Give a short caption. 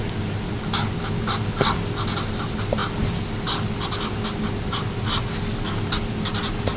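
Marker pen scratching on paper as equations are written, a faint run of short, irregular strokes.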